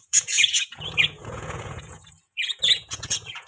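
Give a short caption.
A flock of budgerigars chattering and chirping without pause, with wing flutters as birds fly about.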